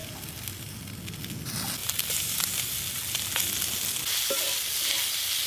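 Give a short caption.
Food sizzling and frying in a cast iron skillet over campfire coals: fat rendering and crumbled meat browning, stirred now and then with a wooden stick.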